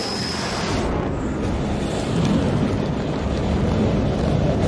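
F/A-18 jet engines on approach: a high turbine whine over a rushing noise, changing about a second in to a deeper, rougher rumble.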